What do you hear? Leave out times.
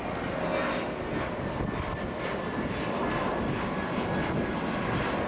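Jet engines of a Jetstar Airbus A320 airliner climbing out after takeoff: a loud, steady jet noise with whining tones that slide slowly down in pitch as it passes.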